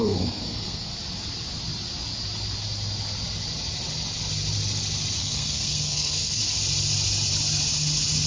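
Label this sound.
insects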